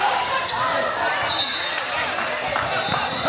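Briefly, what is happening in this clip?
Gym sounds of a youth basketball game: a basketball bouncing on the court floor amid overlapping shouts and chatter from players and spectators, echoing in a large hall.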